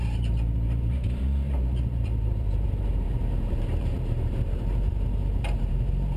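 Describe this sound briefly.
Race car engine heard from inside the cockpit, running at low speed.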